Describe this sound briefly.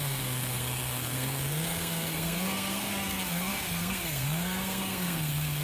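GZ4350 two-stroke petrol chainsaw running under load as it cuts into the base of a large eucalyptus trunk. Its engine note dips and recovers several times as the chain bites.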